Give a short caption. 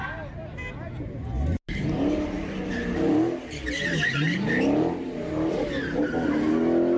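Cars doing donuts on asphalt: engines revved hard, rising and falling in pitch, over continuous tire squeal as the rear tires spin and smoke.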